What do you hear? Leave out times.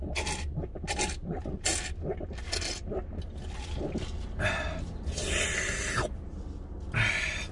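Close-miked mouth sounds of chewing a mouthful of breakfast sandwich.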